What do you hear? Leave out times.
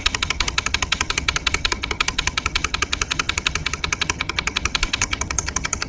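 Continuous fast typing on a mechanical keyboard fitted with stock tactile switches, heard as a dense stream of keystrokes.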